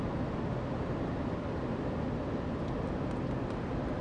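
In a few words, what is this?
car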